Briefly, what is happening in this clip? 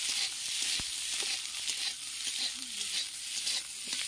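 Chopped onion and green capsicum sizzling in hot oil in a kadai over a high wood fire, stirred with a metal ladle.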